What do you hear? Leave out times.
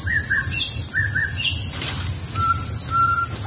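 Tropical forest ambience: insects keep up a steady high-pitched drone.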